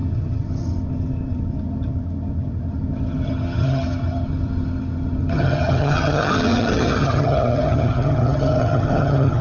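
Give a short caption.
Snowmobile engine running.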